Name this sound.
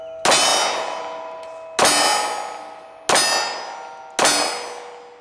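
pistol gunshot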